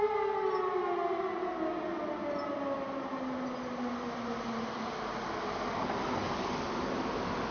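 E57 electromechanical siren sounding the fire brigade alert, its held tone winding down: the pitch falls steadily for about five seconds and fades out into wind and street noise.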